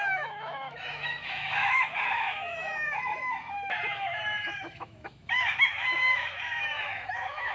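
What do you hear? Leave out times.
Many tethered gamecocks crowing one after another and over each other, almost without a break, with a few short lulls.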